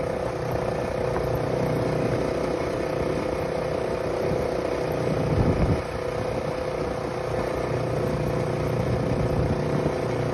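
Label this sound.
ATV engine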